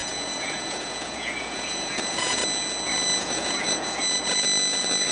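SEPTA Market-Frankford Line M-4 subway car running along the track, heard from inside, with a steady high whine over the running noise. A louder clatter comes about four and a half seconds in and lasts about a second.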